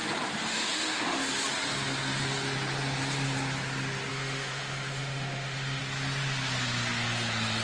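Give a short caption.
Off-road 4x4's engine running under load.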